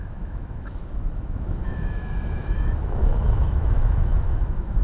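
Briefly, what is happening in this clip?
Airflow buffeting the microphone in flight, with a paragliding variometer (Flymaster) sounding over it.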